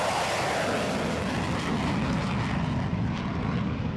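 Jet noise from an F-22 Raptor's twin Pratt & Whitney F119 turbofans as the jet climbs away after takeoff: a steady rushing rumble, its high hiss fading over the last second or so as the jet draws away.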